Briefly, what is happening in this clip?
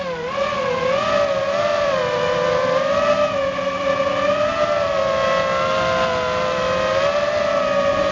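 Walkera F210 racing quadcopter's motors and propellers whining, recorded by the camera on the drone.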